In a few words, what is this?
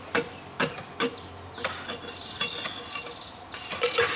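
chopping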